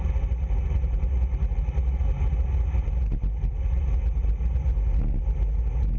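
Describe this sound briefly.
Heavy wind buffeting on a bicycle-mounted camera's microphone during a fast road-bike descent: a loud, steady, low rumble.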